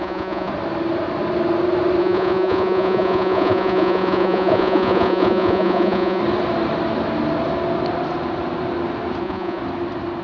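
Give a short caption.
EP07 electric locomotive hauling an Intercity passenger train past: wheels rumbling on the rails with a steady droning hum.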